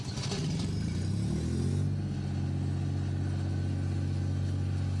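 Onboard diesel generator starting: the engine catches roughly, rises in speed, and settles into a steady run about two seconds in.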